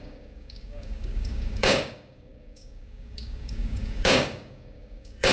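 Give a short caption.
Handgun shots fired one at a time at an unhurried pace, five in all.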